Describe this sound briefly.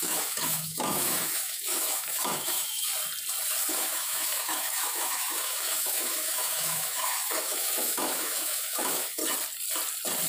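A spatula stirring and scraping semolina around a stainless steel kadhai in repeated strokes, over a light sizzle of the semolina roasting in ghee. The semolina is turning light brown and the ghee is starting to separate from it.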